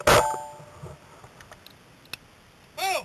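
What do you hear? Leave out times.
Sharp metallic clanks and clicks from handling the Browning Silver 12-gauge shotgun that the camera is mounted on, several ringing briefly.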